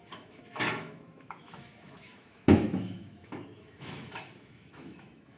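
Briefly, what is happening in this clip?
Spanner and battery hardware clanking against a combine harvester's steel battery box as the batteries are unbolted: a string of sharp metallic knocks and clinks at irregular intervals.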